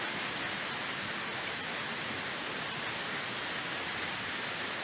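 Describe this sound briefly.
Muddy rainwater runoff rushing across a road and pouring over its edge down an eroded bank.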